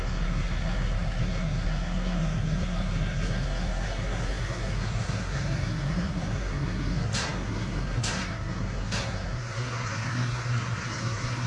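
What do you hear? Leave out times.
Heavy farm vehicle's diesel engine running steadily at idle.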